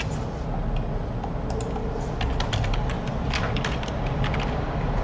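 Typing on a computer keyboard: short, irregular runs of key clicks over a faint low hum.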